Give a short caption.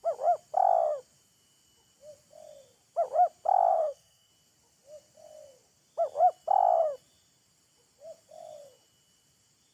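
Spotted doves cooing.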